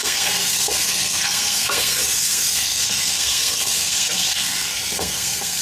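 Chunks of beef and marrow bones sizzling in hot ghee with fried onions in a large aluminium pot, stirred with a wooden spatula that knocks lightly against the pot a few times. The meat is being fried until its colour changes.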